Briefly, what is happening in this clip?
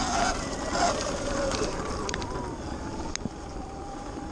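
Sur-Ron Light Bee X electric dirt bike riding off-road: the electric motor's whine rising and falling with the throttle over tyre and wind noise, with a few sharp clicks and knocks.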